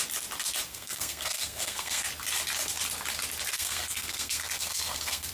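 Thin plastic packaging crinkling as it is handled and opened, in a dense, irregular run of crackles.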